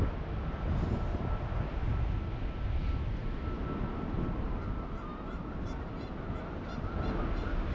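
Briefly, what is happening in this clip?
Wind buffeting the microphone of a camera carried outdoors while walking, a steady rumble throughout, with a thin steady high-pitched tone running under it.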